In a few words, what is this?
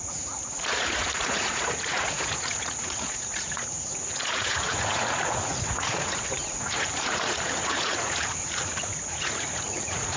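wild animal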